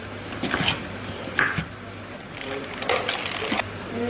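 Kitchen knife chopping salad vegetables on a wooden chopping board: a few irregular sharp knocks, the loudest about one and a half seconds in, then a quick run of several more near the end.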